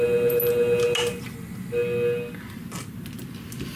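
Scimech Flathone flat-disc shear-sharpening machine's motor humming steadily, then a click about a second in as it is switched off and the hum dies away. It hums again briefly, then only light clicks of handling follow.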